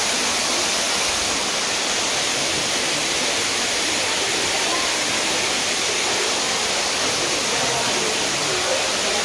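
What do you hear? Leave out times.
Waterfall pouring through a hole in a natural rock arch into a plunge pool: a steady, even rushing hiss.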